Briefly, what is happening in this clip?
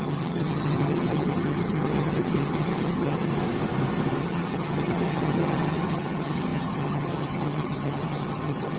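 1992 Clean Burn CB2000 waste oil furnace burner running on used motor oil with its oil pressure turned up: a loud, steady rushing noise of blower, air-atomizing nozzle and open flame.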